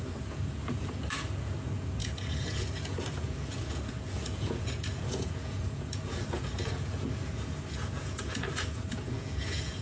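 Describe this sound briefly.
Handling noise from working on an acoustic guitar body: rustling.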